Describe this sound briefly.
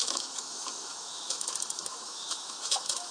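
Great tits pecking at a mesh seed feeder and its wooden stick perches: irregular quick taps and clicks, coming in flurries.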